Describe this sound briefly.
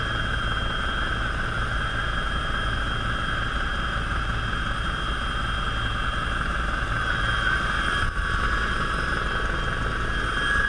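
Steady, loud helicopter cabin noise: turbine whine and rotor drone.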